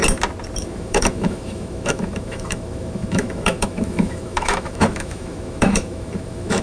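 Adjustable wrenches clicking on the water supply line's fitting nut as it is turned tight onto the ice maker's water inlet: light, irregular metal-on-metal clicks, a few seconds apart.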